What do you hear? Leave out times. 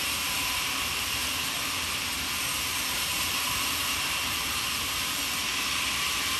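A steady, unchanging rushing machine noise with a hiss to it and no clear pitch or rhythm.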